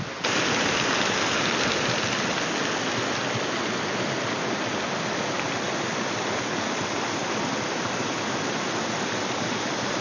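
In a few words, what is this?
waterfall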